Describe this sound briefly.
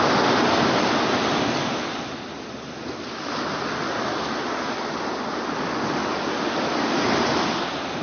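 Small sea waves breaking and washing up a beach.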